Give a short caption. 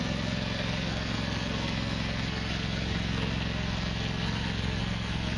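John Deere X155R ride-on mower's Briggs & Stratton engine idling steadily, its note unchanging throughout.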